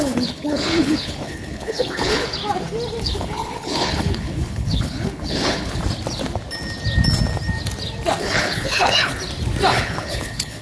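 A herd of zebu cattle walking on a dirt lane, with the steady clop and shuffle of many hooves and people's voices over it.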